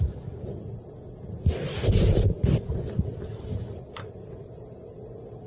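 Handling noise from a hand working a small oscilloscope probe adapter box: a sharp knock about one and a half seconds in, a brief scraping rustle, then a few faint clicks.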